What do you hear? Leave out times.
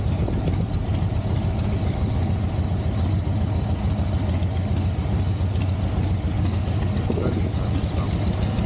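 Harley-Davidson motorcycle's V-twin engine running steadily as the bike is ridden at low speed, with a deep, even firing pulse.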